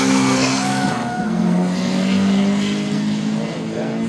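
Two drag cars at full throttle down the strip: a turbocharged Nissan SR20VE four-cylinder on 17 psi and a Toyota Supra. The engine notes climb, drop sharply about one and a half seconds in as a gear is shifted, then hold a steadier pitch.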